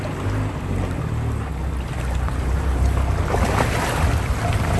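Rushing river water with wind rumbling on the microphone, growing louder with a splashy crackle from about three seconds in.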